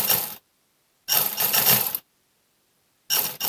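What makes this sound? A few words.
sewing machine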